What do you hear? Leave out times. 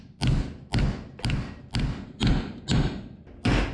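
Hammer striking a white plastic block laid on old bearings, driving a new bearing race down into a Toyota Land Cruiser FJ40 front wheel hub: a light tap.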